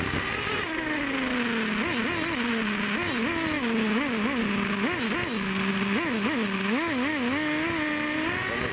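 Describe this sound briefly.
Motor of a radio-controlled snowmobile, heard from a camera mounted on it, its pitch rising and falling with the throttle as it drives over snow.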